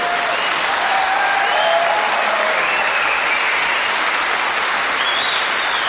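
A live stand-up audience applauding steadily after a punchline, with a few cheers rising over the clapping.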